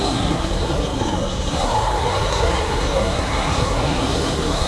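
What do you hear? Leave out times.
Aprilia RS4 50's two-stroke single-cylinder engine through a Gianelli carbon exhaust, revving hard on the move: its note climbs steadily in pitch and drops back sharply several times as the rider shifts or rolls off. Heavy wind noise on the microphone runs under it.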